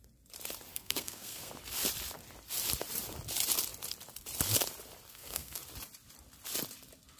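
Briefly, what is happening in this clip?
Dry reed stalks crackling and rustling as someone pushes through a dense reed bed on foot.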